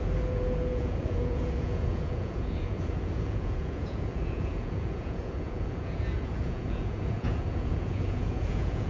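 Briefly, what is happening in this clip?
Inside an R188 subway car running on elevated track: a steady rumble of wheels and running gear.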